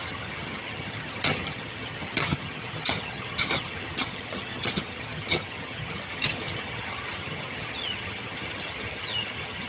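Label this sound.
hoe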